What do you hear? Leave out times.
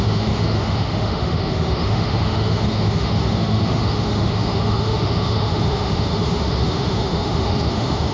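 New Holland CR8.90 combine harvester running steadily under load while harvesting corn, its engine and threshing drone unbroken.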